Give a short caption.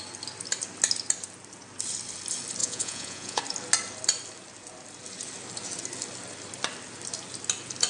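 Batter-coated chicken pakoras deep-frying in a pan of hot oil.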